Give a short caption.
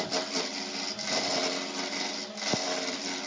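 Wood lathe running as a hand-held turning tool cuts a spinning wood blank: a steady motor hum under a continuous scraping cutting noise, broken by many brief momentary dropouts.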